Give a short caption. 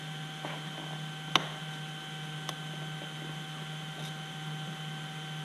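Hobby knife cutting and scraping out EPP foam in short, scratchy strokes.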